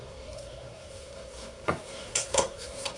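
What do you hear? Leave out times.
Briggs & Stratton 6.5 hp single-cylinder engine on a tiller being pull-started.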